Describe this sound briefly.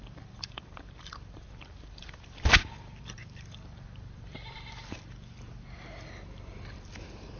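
People eating Maggi instant noodles with their hands: soft chewing and small clicks over a steady low hum.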